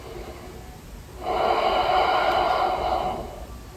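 A man's single faint, drawn-out breath lasting about two seconds and starting a little over a second in, as he breathes slowly in a held yoga stretch. Near silence around it.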